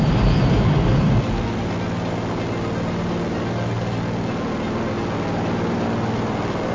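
Floatplane engine running, heard from inside the cabin. About a second in it drops to a lower, steadier drone.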